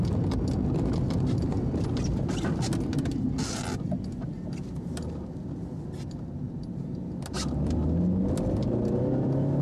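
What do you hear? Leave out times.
Car engine and tyre noise heard from inside the cabin.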